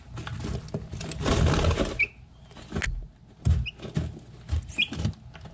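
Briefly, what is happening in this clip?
Three-week-old chicks pecking at food in a ceramic bowl: irregular sharp taps of their beaks on the bowl.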